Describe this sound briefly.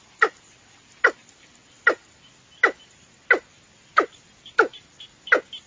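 Watercock calling.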